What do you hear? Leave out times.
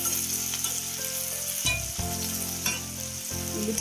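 Chopped onions, dried red chillies, green chillies and curry leaves sizzling as they fry in hot oil in a stainless steel kadai, with a metal spoon clicking and scraping against the pan as they are stirred.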